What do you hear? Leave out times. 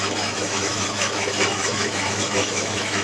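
BA60 round dough divider running.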